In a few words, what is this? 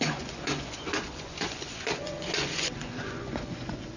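digging tool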